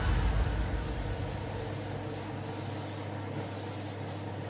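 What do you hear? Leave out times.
Gravity-feed paint spray gun hissing as it lays a lime-green base coat on a car body.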